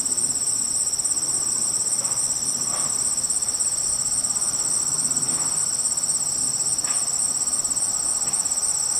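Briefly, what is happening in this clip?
Steady, high-pitched chorus of singing insects, an unbroken shrill trill in two high pitches.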